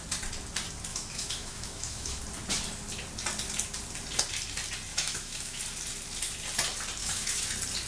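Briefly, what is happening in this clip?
Eggs frying in a skillet on a gas burner.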